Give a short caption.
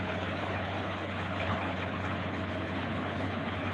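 Tracked corn combine harvester running steadily, its engine holding an even low hum throughout.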